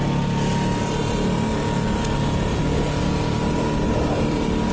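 Small boat's motor running steadily with a low, even hum.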